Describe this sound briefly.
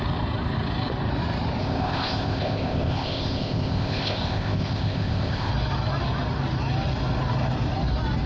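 Steady engine hum.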